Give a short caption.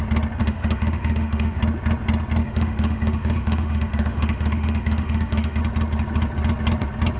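Harley-Davidson Iron 883 Sportster's air-cooled V-twin running steadily through a Two Brothers Racing Comp S stainless 2-into-1 exhaust, with a bassy tone that is not sharp or raspy.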